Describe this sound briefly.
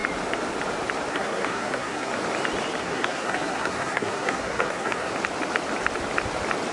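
Mountain river water rushing over shallow rapids, a steady wash of noise.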